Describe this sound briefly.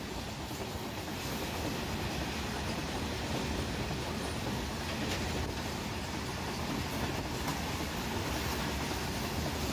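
Open box wagons of a fast freight train rolling past close by: a loud, steady rumble and clatter of steel wheels on the rails.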